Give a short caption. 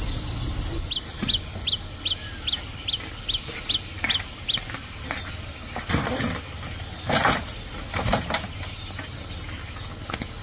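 Countryside ambience: a steady high-pitched insect drone.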